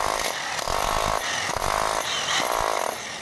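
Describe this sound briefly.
Corded electric demolition hammer chiselling into a concrete floor. It runs in long bursts.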